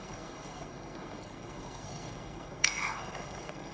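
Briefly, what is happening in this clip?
Mango pieces in sugar syrup bubbling at a boil in a stainless steel pot while being stirred with a metal spoon, as the syrup cooks down toward one-thread consistency.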